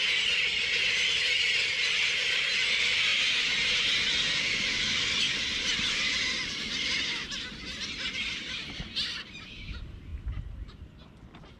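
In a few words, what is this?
gulls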